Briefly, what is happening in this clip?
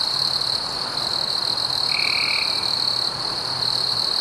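Night-time insect chorus.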